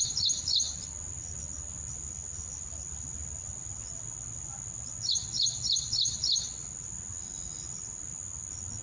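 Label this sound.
insects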